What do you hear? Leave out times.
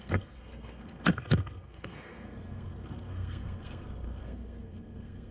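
Twin outboard motors idling steadily, with wind on the microphone.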